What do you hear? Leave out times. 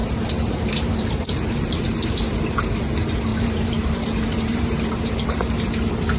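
Water running steadily with small splashing ticks and a steady low hum.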